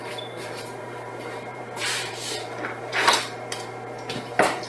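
A few soft rustles and light knocks as small cards are handled and lifted off a lighting console, over a faint steady hum.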